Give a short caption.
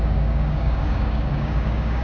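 Street traffic with vehicle engines idling.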